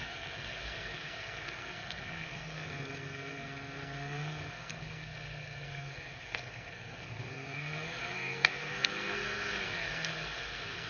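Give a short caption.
Snowmobile engine running on the move, its pitch rising and falling with the throttle, over a steady rushing noise, with scattered sharp clicks.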